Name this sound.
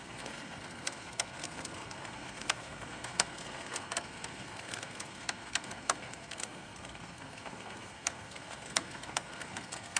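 thunderstorm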